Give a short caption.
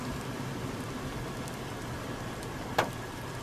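Vehicle engine idling steadily with a low hum, with light rain and scattered drops ticking.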